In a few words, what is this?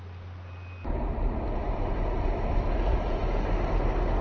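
tow truck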